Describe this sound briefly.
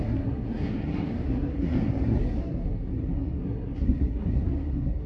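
Cabin sound of a new Woojin-built Korail Line 3 electric multiple unit running along the track: a steady low rumble of wheels and running gear.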